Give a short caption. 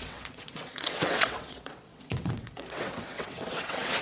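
Plastic wrapping crinkling and rustling in irregular bursts as cling-wrapped bundles of diamond-painting drill bags and rolled canvases are handled and slid out of a cardboard box.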